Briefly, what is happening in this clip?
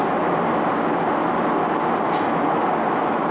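Docklands Light Railway train running at steady speed through a tunnel, heard from inside the carriage as a loud, even rumble of wheels and motors.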